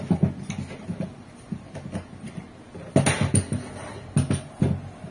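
Handling of a lightweight aluminium travel tripod as its plastic pan head is fitted onto the centre column: irregular small clicks and knocks of plastic and metal parts, loudest in a cluster a little past halfway.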